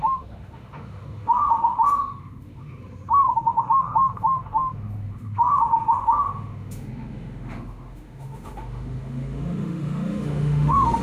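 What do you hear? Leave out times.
Zebra doves (perkutut) singing in turn.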